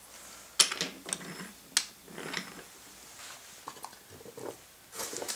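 Wooden toy train cars being handled and set down on a wooden floor: several sharp clicks with light knocking and rustling in between.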